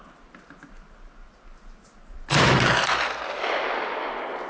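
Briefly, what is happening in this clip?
A single shot from an 1873 Springfield Trapdoor rifle firing a black-powder .45-70 cartridge.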